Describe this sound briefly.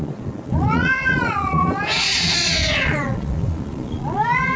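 Two cats, a black cat and a brown tabby, in a close standoff.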